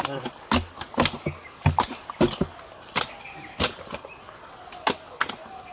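Fish tossed one by one into a plastic crate, each landing with a wet slap against the plastic and the fish already in it: about a dozen sharp hits at uneven intervals.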